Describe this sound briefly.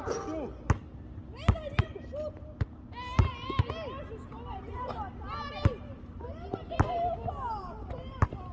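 A basketball bouncing on a hard outdoor court.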